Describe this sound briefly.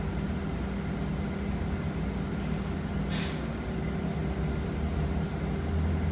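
Cabin noise inside a 2019 Nova Bus LFS city bus under way: a steady running hum with several steady tones.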